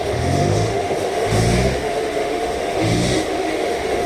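Diesel engine of a Kubota rice combine harvester stuck in deep mud, running hard with three rising rev surges about a second and a half apart as it strains, and fails, to climb out under tow.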